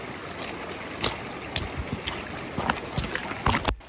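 Small forest stream running steadily, with the scattered knocks of hikers' boots stepping on stone and gravel as they cross. A few louder knocks near the end as the camera is handled.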